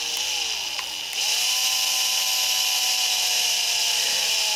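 Electric drill spinning a quilling tool clamped in its chuck to roll up a paper flower. The motor whines in two runs: a short wavering one, then, about a second in, a longer steady one that starts to slow near the end.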